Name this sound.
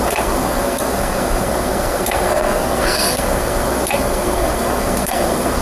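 computer mouse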